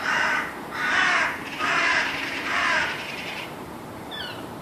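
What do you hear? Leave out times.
Many birds calling from a tree: quick series of short, high, falling chirps, broken by louder bursts of harsh, cawing chatter. These are the alarm calls of birds mobbing a cat in the branches.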